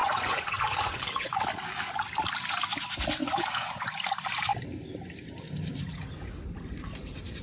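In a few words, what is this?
water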